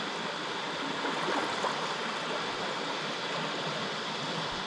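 A river in flood, its fast brown water rushing past with a steady noise.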